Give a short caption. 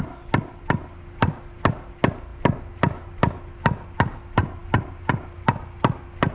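A mallet tapping a marble paver down into its bed, seating it level.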